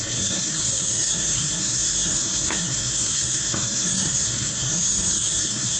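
Steady high-pitched drone of an insect chorus, with three short clicks about two, three and five and a half seconds in. The last click is the loudest.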